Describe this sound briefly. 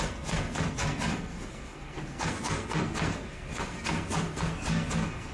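Chef's knife chopping cabbage on a plastic cutting board.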